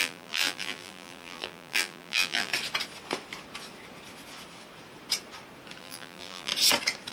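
Tarot cards being handled as cards are drawn from the deck: a few faint, scattered clicks and rustles at irregular moments, the clearest near the end, over near silence.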